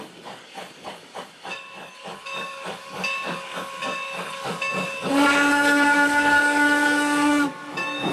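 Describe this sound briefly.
Steam locomotive Norfolk and Western 4-8-0 No. 475 approaching with rhythmic exhaust beats that grow louder.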